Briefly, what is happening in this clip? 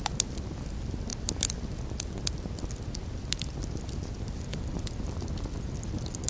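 Wood campfire burning: irregular sharp crackles and pops over a low, steady rumble.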